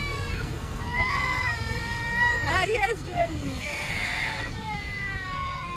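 A high singing voice holds long, wavering notes, with a quick run of warbling pitch about halfway through. Beneath it is a steady low rumble of wind and road traffic.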